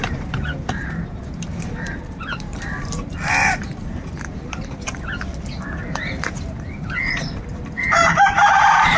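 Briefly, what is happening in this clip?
A flock of house crows cawing.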